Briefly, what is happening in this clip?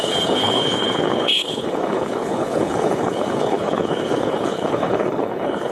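Steady road and wind rumble of a vehicle moving along a town street.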